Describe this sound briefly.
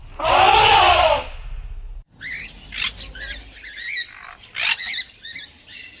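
Two loud Asian elephant trumpet calls.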